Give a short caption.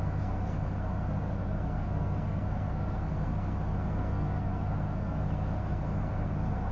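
Diesel engine of a Mitsubishi Fuso Aero Midi MK27 city bus, heard from inside the cabin, running at a steady, unchanging note, with a few faint clicks from the cabin.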